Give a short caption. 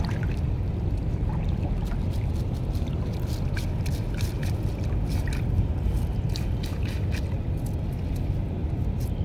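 Water splashing and dripping as a wet mesh fishing net is lifted and worked in knee-deep water.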